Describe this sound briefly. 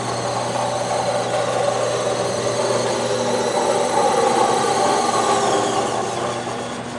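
Small radio-controlled truck's electric motor and gearbox whining as it drives on concrete while towing a metal trailer, the whine rising and falling in pitch as it speeds up and slows, with tyres rolling on the concrete.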